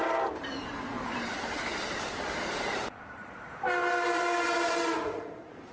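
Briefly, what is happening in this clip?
Passenger trains passing through a station and sounding their horns.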